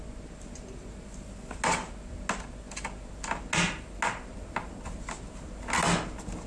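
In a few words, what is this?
laptop parts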